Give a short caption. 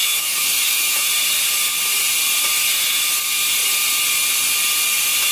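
Metal lathe running, a steady mechanical whir with a thin gear whine, while cutting a double-start thread.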